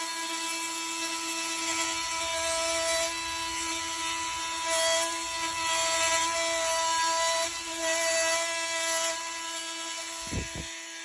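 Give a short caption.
Oscillating multi-tool with a plunge-cut blade cutting a section out of a timber door frame: a steady high-pitched buzz that swells and dips as the blade bites.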